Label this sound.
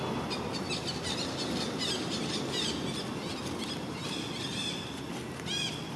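vehicle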